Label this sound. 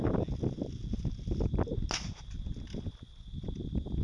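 gunshot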